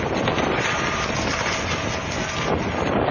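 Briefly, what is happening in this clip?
Wind buffeting the microphone, over the low, steady running of a heavy machine's engine.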